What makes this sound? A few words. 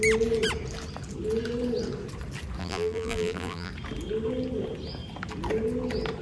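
bird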